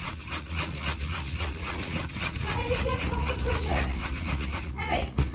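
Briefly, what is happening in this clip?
Two-part JB Weld epoxy being stirred with a flat stick on cardboard.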